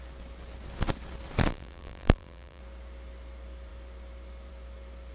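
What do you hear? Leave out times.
Dumbbell knocking as it is set down after a set of curls.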